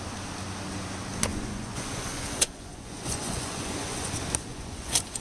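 Several sharp plastic clicks of an electrical connector and hose fitting being worked loose on a car's air-intake duct, over steady background noise with a low hum that stops about two seconds in.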